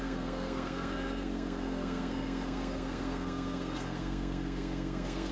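Kubota B2650 compact tractor's three-cylinder diesel engine running steadily as the tractor is driven up to a dirt mound and the loader bucket is lowered, with a small shift in its note about three quarters of the way through.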